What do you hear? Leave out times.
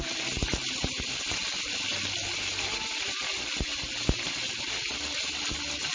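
Chicken wings frying in hot oil in a wok, a steady sizzling hiss.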